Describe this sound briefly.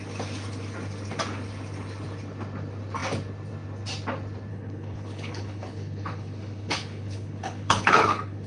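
Washing up at a kitchen sink: crockery, pans and cutlery clinking and clattering against each other and the drainer, in scattered sharp knocks.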